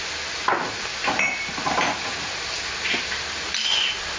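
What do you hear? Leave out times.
Shredded stir-fry vegetables sizzling steadily in a stainless steel pan, with a few short clinks of metal utensils against the pan.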